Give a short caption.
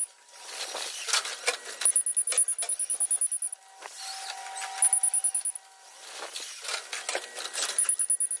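Forklift driving and manoeuvring.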